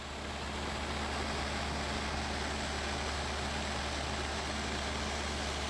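Luscombe light airplane's engine and propeller droning steadily in cruise, heard inside the cabin with a strong low hum; the sound fades in over the first second.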